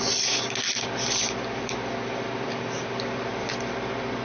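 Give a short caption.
Soft crinkling and rustling of a clear plastic card sleeve as a trading card is slid into it.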